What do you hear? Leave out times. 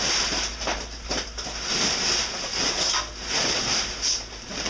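Bubble wrap and packing paper rustling and crinkling as they are handled, in uneven swells with a few sharp crackles.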